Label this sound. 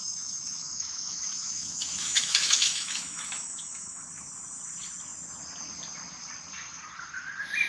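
insects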